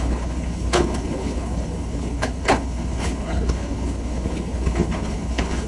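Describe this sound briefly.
Steady low hum with a few sharp knocks.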